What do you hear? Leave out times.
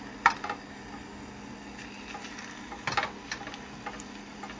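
Red bell pepper rings frying in hot vegetable oil in a nonstick pan.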